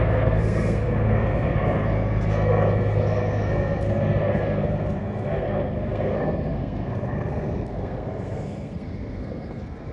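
Helicopter flying past, a steady low drone that fades gradually as it moves away.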